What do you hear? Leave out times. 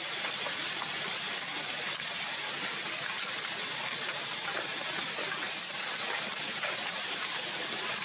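Steady forest ambience: an even hiss with a constant high-pitched whine and a faint quick pulsing above it.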